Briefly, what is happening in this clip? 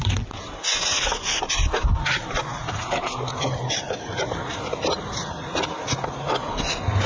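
Chef's knife cutting jalapeño peppers on a wooden cutting board: irregular knocks and scrapes of the blade against the board.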